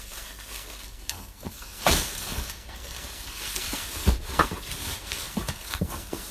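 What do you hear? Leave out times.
Thin plastic bag crinkling and rustling as it is handled, an irregular run of crackles without a break.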